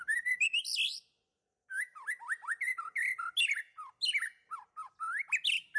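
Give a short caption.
White-rumped shama (murai batu) singing loudly in varied phrases: fast trills of rapidly repeated notes and quick rising whistled sweeps, with short pauses between phrases.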